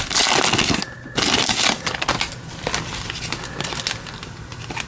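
Wrapper of a hockey card pack crinkling as it is torn open, loudest in the first two seconds, then fainter rustles and small clicks as the cards are leafed through.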